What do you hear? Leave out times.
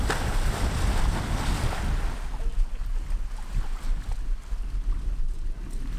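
Wind rumbling heavily on the microphone over water rushing and splashing in the shallows as a small outboard-powered inflatable dinghy runs up onto a sandy beach.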